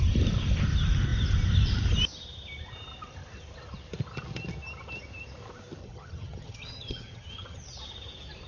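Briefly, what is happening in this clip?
Wild turkey gobbling among songbirds chirping.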